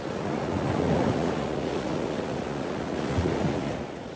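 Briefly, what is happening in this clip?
Ocean surf.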